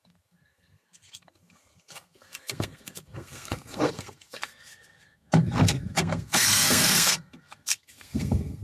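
Cordless drill-driver running for about two seconds, about five and a half seconds in, backing out the screws that hold a car door speaker, with a shorter run about two seconds later. Before it, rustling and handling of the door panel.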